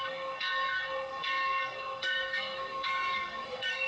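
Steam locomotive bell ringing steadily, struck about once every 0.8 seconds, each stroke ringing on into the next, over a faint hiss of steam.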